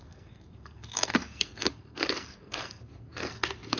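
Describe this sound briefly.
Close-up crunching and chewing of a crispy fried snack, with irregular sharp crunches coming in clusters throughout.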